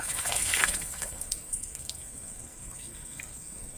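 Swamp water splashing and sloshing for about the first second as a toman (giant snakehead) is let go from the hands back into the water, then settling. A steady high-pitched insect drone runs underneath throughout.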